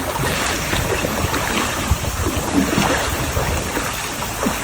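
River water lapping and trickling faintly against the hull of an inflatable kayak as it drifts with the current, with small splashes here and there.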